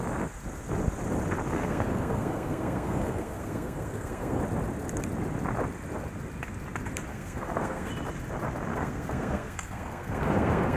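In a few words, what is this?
wind noise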